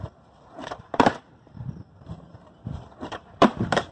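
Skateboard on concrete: a loud clack about a second in, then a quick run of clacks near the end as the board is stepped on and ridden.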